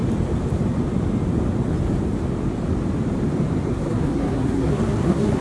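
Surf washing on the shore mixed with wind buffeting the microphone: a steady, deep noise with no break.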